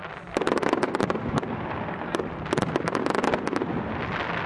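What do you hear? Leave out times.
Fireworks display.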